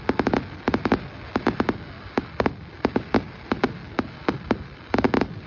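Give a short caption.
Fireworks display going off in a rapid barrage.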